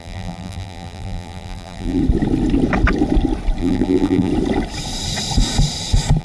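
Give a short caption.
Scuba diver breathing through a regulator underwater: a short hiss on each inhale.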